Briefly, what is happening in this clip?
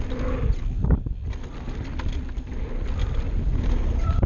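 Mountain bike ridden fast down a dirt trail: tyres rolling and scrubbing over dirt and rocks, with many sharp knocks and rattles from the bike over bumps and landings.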